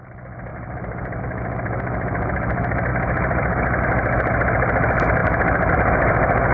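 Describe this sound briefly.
Steady hum of a quadcopter drone's motors and propellers, with a low drone under a hiss.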